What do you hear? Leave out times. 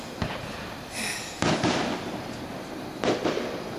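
1.3G consumer fireworks: aerial shells bursting one after another, about ten sharp bangs at uneven intervals, each trailing off in a rumbling tail.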